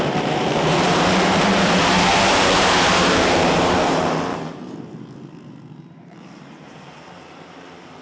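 A pack of four-stroke racing Vespa scooters launching together off the start line at full throttle. The noise swells to very loud for about five seconds, then drops off sharply to a quieter, steady drone as the pack pulls away.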